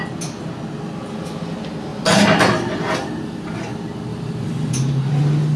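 A glass baking dish with engine parts in it is set onto a metal oven rack. There is a clink and a short clatter about two seconds in, over a steady background, with a low hum near the end.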